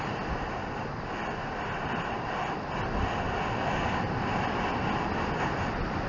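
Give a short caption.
Sea surf breaking on a rocky shore: a steady, continuous rush of waves and foam.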